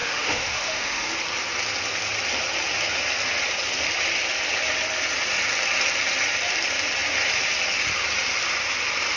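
Chicken, onion and tomato frying in oil in a pan, a steady sizzle, with occasional scrapes of a wooden spatula stirring the mix.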